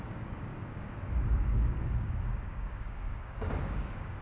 Bruxelles, Belgium - Vilvoorde viaduct
Sound of the Vilvoorde viaduct below the bridge.